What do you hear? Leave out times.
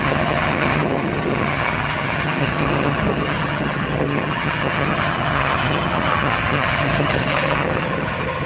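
Indian-made farm tractor's diesel engine working under load as it drives a rotary tiller through soil. The engine pitch holds steady for stretches and rises and falls several times.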